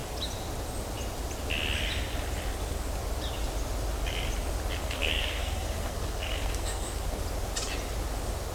Soundscapes > Nature
Pender island birds in a forest near a dam and lake, airplane noise
Birds recorded in Pender island next to a lake, unfortunately lots of airplanes around
airplane, birds, forest, lake